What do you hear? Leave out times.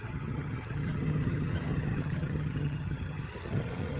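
JCB 3DX backhoe loader's diesel engine running under load as the machine drives and manoeuvres with its front loader bucket.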